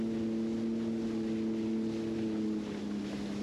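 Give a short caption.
Sea-Doo GTX 170 personal watercraft's three-cylinder Rotax engine and jet drive running at a steady cruise over rushing water.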